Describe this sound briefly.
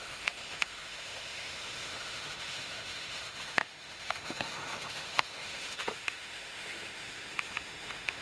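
Battery-powered Trackmaster toy engine whirring steadily as it runs along plastic track pulling a truck.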